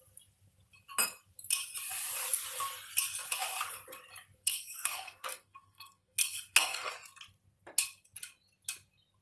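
Water poured from a glass into a pressure cooker of frying mutton and masala, a rushing hiss for about two seconds, then a metal spoon stirring, clinking and scraping against the pot several times.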